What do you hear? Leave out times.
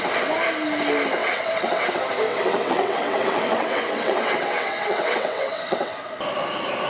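Electric trains running past a station platform: a loud, continuous noise of wheels on rail with clattering over the rail joints and steady whining tones.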